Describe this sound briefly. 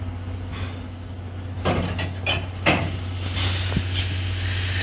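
C11 steam locomotive and its brake van standing with a steady low hum.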